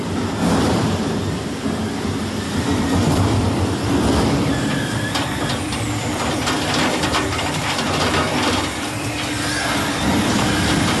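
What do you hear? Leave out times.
Double-shaft shredder running and tearing up electrical wires and cables.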